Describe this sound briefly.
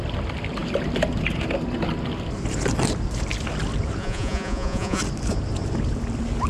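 Wind buffeting the microphone and water lapping and splashing around an inflatable kayak as it is paddled, with a low steady hum underneath.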